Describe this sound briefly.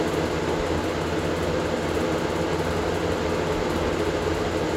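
Steady background hum and hiss with no distinct events: constant room noise.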